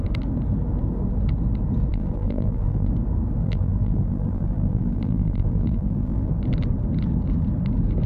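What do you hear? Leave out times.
Steady low rumble of a vehicle on the move, road and engine noise picked up by an action camera, with scattered light clicks and rattles.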